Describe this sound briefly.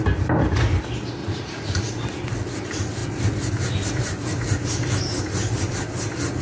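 A rolling pin rolling out a ball of roti dough, a steady rubbing that rises and falls with each back-and-forth stroke over the board.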